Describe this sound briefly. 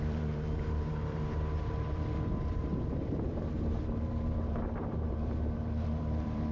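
A motorboat engine running at a steady speed, with water splashing and wind buffeting the microphone.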